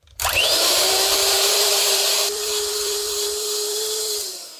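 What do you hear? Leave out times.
Electric hand mixer switched on.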